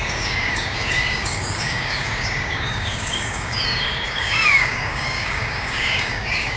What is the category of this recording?
Soundscapes > Nature